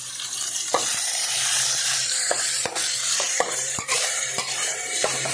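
Pork frying and sizzling in a metal wok while a metal spatula stirs it, scraping and clinking against the pan several times.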